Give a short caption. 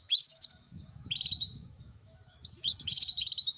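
Domestic canary singing. It starts with scattered chirps and short whistles.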